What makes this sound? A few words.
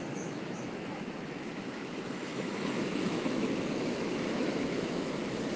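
ocean surf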